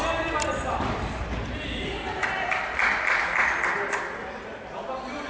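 Futsal game in a sports hall, heard faintly: several short, sharp ball kicks, most of them in the middle of the stretch, and distant players' voices echoing in the hall.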